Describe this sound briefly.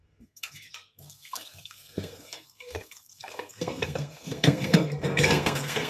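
Tap water running into an aluminium pressure-cooker pot and splashing over a whole coconut that has just been pressure-cooked. The flow swells and drops back several times.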